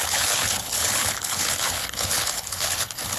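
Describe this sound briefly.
Heaped foil-wrapped chocolates crinkling as hands stir and rummage through them in a bowl.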